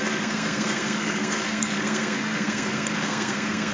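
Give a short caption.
A steady low hum with a constant pitch, with a few faint ticks over it.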